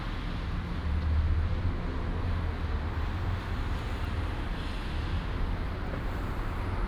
頭重里, Zhudong Township - In the square
In the square of the station, Construction sound, Traffic sound
Zhudong Township, Hsinchu County, Taiwan